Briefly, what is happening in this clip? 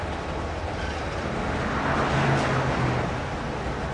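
Steady city traffic rumble.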